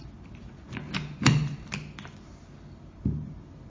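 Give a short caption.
Hand-operated eyelet and grommet press setting a metal grommet into banner material: a few light metal clicks.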